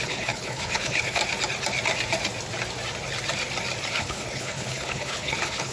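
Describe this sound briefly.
Wire whisk beating a thin egg and coconut-cream mixture in a plastic bowl: a quick, continuous run of light clicks from the wires striking the bowl, with the swish and slosh of the liquid.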